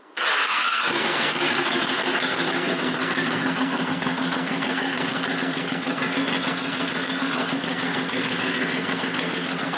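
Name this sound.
motorcycle engine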